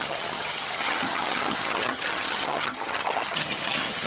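Chicken deep-frying in oil in a cast-iron cauldron: a loud, steady sizzle with scattered pops and crackles.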